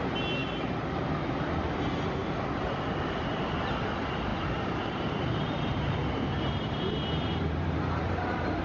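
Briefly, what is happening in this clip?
Diesel buses and city traffic: a state transport bus drives past.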